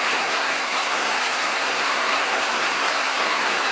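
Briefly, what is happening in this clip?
Steady, even rain noise with no breaks.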